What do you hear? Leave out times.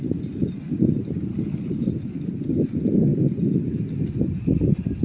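Sound of a bicycle ride picked up by a handheld phone: wind on the microphone with the rattle and clatter of the bike over the path.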